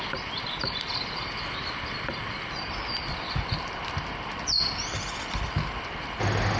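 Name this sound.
birds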